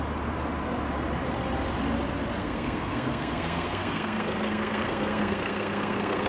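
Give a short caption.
Road traffic on a city avenue: a continuous wash of cars driving past.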